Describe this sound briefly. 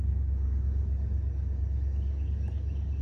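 Outdoor ambience with a steady high insect drone.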